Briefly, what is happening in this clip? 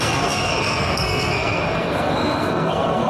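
Badminton rally on a wooden court: sneakers squeaking and footfalls as players move.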